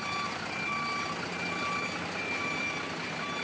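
Heavy truck's reversing alarm beeping steadily, roughly two beeps a second, over the low running of the truck's engine as it backs up.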